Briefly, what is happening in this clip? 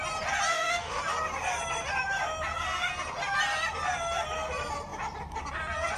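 A flock of chickens clucking, with crowing among the many overlapping calls throughout.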